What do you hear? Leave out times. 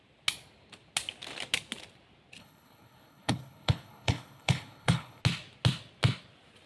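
Machete strokes chopping and trimming bamboo sticks: sharp knocks in quick runs, with short pauses between the runs.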